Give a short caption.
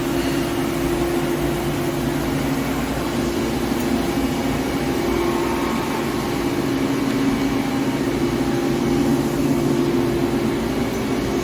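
Heavy-duty Hankook CNC lathe running: a steady mechanical hum with a few held low tones.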